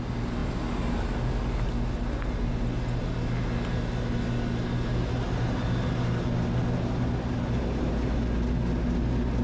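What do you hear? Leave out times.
Steady low hum of a shop's open refrigerated display cases, running without a break.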